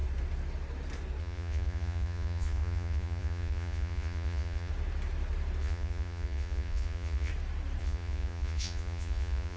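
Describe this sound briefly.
Rainy-day street ambience: a steady low rumble under an even hiss.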